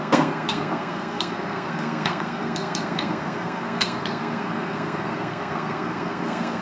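Chopsticks clicking and tapping against a bowl while beating egg: a handful of sharp, irregular clicks, some with a brief ring, in the first four seconds or so. A steady background hum runs underneath.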